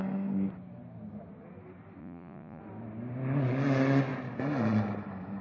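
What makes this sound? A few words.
rally car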